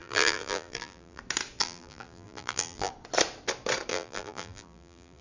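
Plastic handling noise: a quick run of crinkles, rustles and clicks that stops about five seconds in.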